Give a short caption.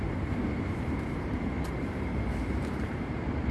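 Steady low rumble of ambient noise with a faint, steady high tone above it and a few faint clicks.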